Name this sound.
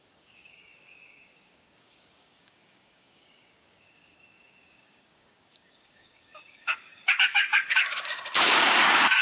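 turkey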